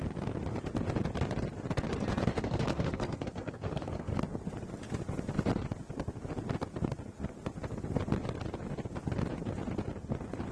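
Strong, gusty storm wind buffeting the microphone, rising and falling in irregular gusts, over the low rumble of a vehicle.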